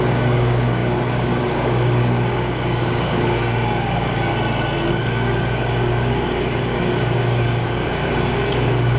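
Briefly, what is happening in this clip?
Scag Cheetah 52 zero-turn mower's engine running steadily under load while mowing grass, with a steady pitch that wavers slightly in strength.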